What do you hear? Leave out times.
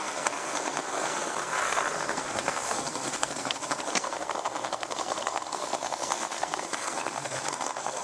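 Skateboard wheels rolling over stone paving, a steady rough rumble.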